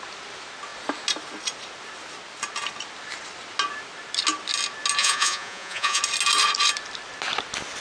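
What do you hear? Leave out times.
Small metal clicks and clinks of bolts and nuts being handled against a metal frame plate.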